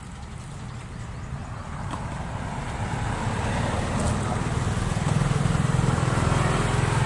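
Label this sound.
ambience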